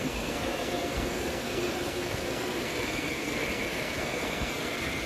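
Indoor waterpark din: a steady rush of spraying and splashing water with a faint, echoing hubbub of voices.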